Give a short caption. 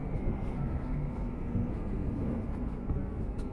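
Seibu 2000 series electric train running, heard from inside the front car as it rolls along the platform into the terminus: a steady low rumble.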